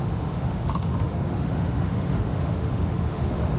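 City street ambience: a steady rumble of passing motorbike and car traffic, with crowd voices.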